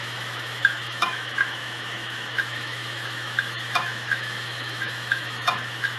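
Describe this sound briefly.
Failed 1TB Toshiba hard drive running with its top cover off: the spindle motor spins the platter with a steady hum and whine.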